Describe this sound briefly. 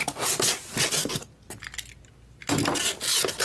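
Cardboard boxes and packaging being handled on a tabletop: scraping, rustling and knocks in two bouts.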